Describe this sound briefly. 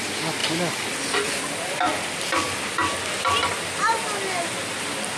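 A dense shoal of fish churning and splashing at the water surface: a steady sizzling hiss of agitated water.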